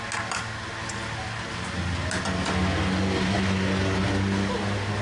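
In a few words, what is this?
spoon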